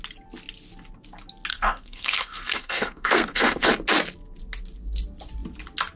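Close-miked wet eating sounds from soy-marinated raw crab: a run of short wet sucks, squishes and shell crunches as the meat is sucked from the crab pieces, with one longer wet stretch near the end.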